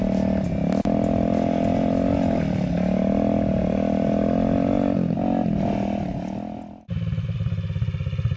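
Honda XR50 dirt bike's small single-cylinder four-stroke engine running while ridden, a steady note whose pitch dips and picks back up a few times. About six and a half seconds in, the sound cuts off abruptly and the engine is then heard idling up close with a rapid, even putter.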